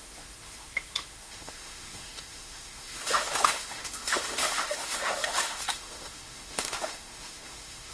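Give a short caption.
A vegetable, likely a cucumber, being rubbed and rinsed by hand in a shallow stream.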